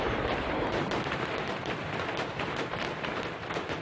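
Aerial fireworks going off in quick succession: a dense run of sharp pops and crackles over a continuous rumble of bursts, the low rumble thinning after a second or two while the crackling keeps on.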